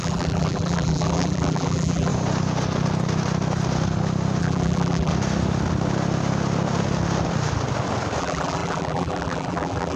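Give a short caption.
A car driving along a road: a steady low engine hum over constant road and wind noise.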